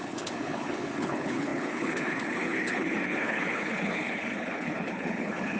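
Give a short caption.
Sawdust burner firing at full flame: a steady rushing noise from the flame jet and its air blower, with a faint hum running through it. A few sharp cracks break in now and then.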